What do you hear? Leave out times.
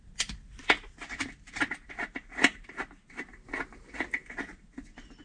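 A screwdriver backing out the screw that holds the rear of a motorcycle seat to the fender, with a series of sharp metallic clicks.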